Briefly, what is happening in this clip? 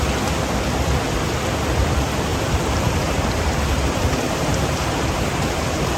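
Steady rushing of water, an even hiss that runs without a break.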